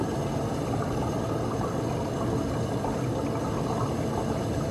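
Steady watery rushing noise, even and unbroken.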